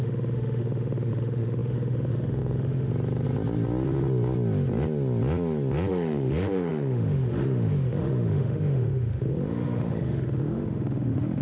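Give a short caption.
Grasstrack dirt-bike engine running at a steady idle.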